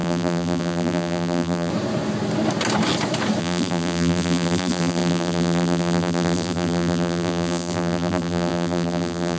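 Steady hum of a vehicle driving, with a few faint clicks.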